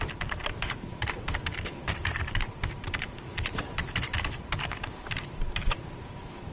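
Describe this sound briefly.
Typing on a computer keyboard.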